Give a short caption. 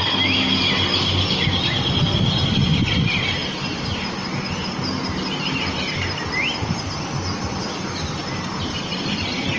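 Forest ambience.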